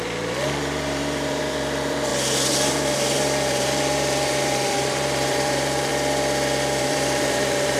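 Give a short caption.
Diesel engine of a Toro Greensmaster 3250-D ride-on triplex reel mower running at a steady working speed as it drives across the lawn.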